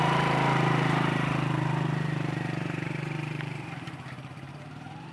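Small motorcycle engine running steadily with a fast regular pulse, fading away over the second half.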